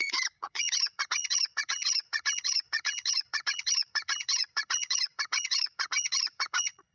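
Grey francolin (teetar) calling: a fast run of short, high-pitched notes, about four a second, that stops abruptly about seven seconds in.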